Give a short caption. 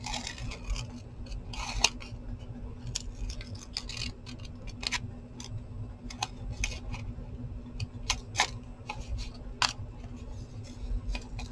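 Small craft scissors snipping through brown paper in short, irregular cuts, as a doodled shape is cut out around its outline.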